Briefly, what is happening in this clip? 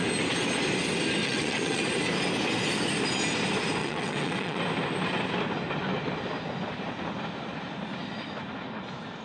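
Loaded grain hopper wagons rolling past on the rails, their wheels clicking over the rail joints.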